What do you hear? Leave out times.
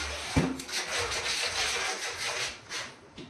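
Toy RC crocodile boat driven through bathtub water.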